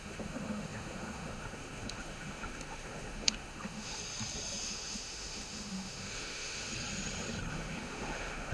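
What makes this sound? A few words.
scuba regulator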